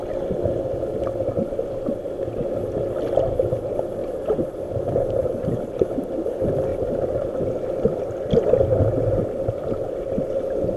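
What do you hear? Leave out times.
Underwater ambience heard through a submerged camera: a steady hum with a constant low tone and scattered faint clicks and crackles.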